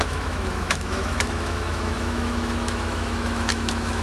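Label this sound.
forest harvester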